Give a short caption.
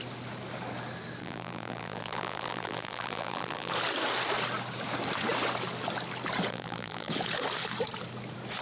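Water sloshing and splashing in irregular surges as golden retrievers wade and dunk their heads in shallow water.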